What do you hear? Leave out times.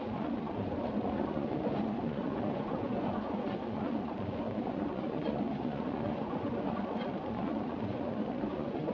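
Steady rumbling noise of a train running.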